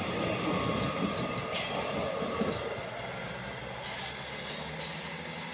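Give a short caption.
East Midlands Trains Class 158 diesel multiple unit 158777 passing: its diesel engine and wheels on the rails grow louder as it approaches.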